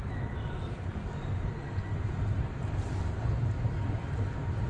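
Steady low rumble of wind buffeting the microphone, with water moving around the river-rapids raft as it drifts along the channel.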